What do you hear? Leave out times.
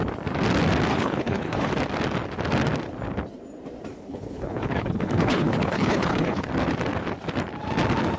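Train coach running along the track, heard from an open carriage window: wind buffets the microphone over the rumble and clatter of the wheels on the rails.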